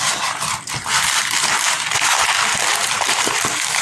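Diamond painting canvas and its clear protective film rustling and crinkling as they are handled, smoothed flat and rolled over by hand.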